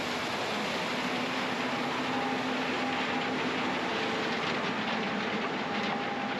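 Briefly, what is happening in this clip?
Steady rushing air noise.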